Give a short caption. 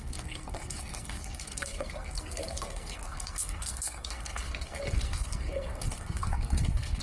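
Small submersible fountain pump jetting water up in a shallow tray, the jet splashing and dripping back onto the water surface in a steady patter of droplets.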